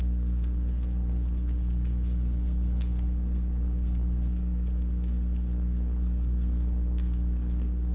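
Football trading cards being flipped through by hand, card edges flicking and sliding in faint, irregular ticks, over a steady low hum.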